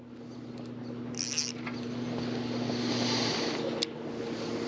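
A boat's motor humming steadily and low, stopping about three and a half seconds in. A brief hiss comes about one and a half seconds in, with a few light clicks, fitting a spin cast and the reel.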